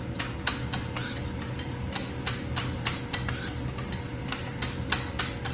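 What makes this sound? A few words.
spatula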